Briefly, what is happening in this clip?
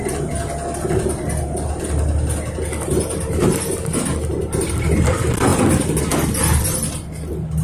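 Bus engine and road noise heard from inside the moving bus: a steady low rumble with occasional knocks and rattles.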